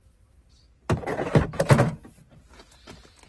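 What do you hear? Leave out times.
A run of knocks, clicks and thunks from objects being handled.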